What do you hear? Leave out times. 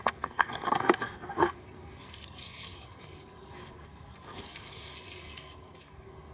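Fly line being stripped in by hand.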